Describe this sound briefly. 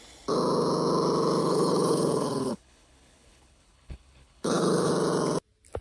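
Small Yorkshire terrier growling.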